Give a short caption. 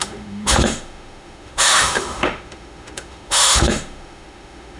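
Bench-mounted pneumatic squeezer with dimple dies pressing dimples into the rivet holes of an aluminium flap part.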